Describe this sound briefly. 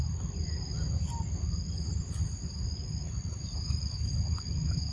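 Insects chirring steadily at two high pitches over a constant low rumble.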